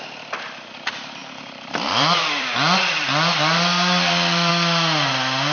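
A few sharp knocks about half a second apart, then a two-stroke chainsaw revs up in three quick blips and runs at high speed, its pitch dipping briefly near the end as it cuts into a felled trunk.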